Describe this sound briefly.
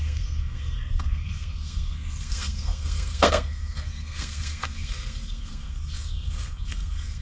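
Woodland birds chirping over a steady low rumble, with a few sharp knocks.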